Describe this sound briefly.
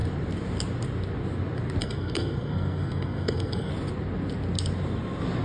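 Light, irregular clicks and taps of a small metal hand tool working on the opened phone's frame and motherboard.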